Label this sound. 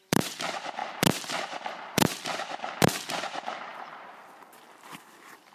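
rifle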